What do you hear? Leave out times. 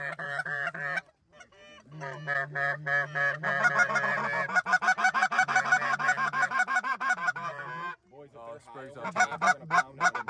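Canada goose calls blown by hunters.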